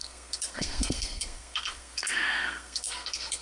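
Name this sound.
mouse clicks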